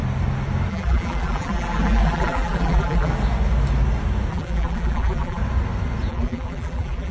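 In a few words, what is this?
traffic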